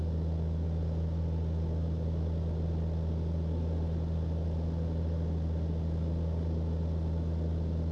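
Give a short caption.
Cessna 172's piston engine and propeller running at a steady cruise setting, heard inside the cabin as a loud, even, low drone that does not change.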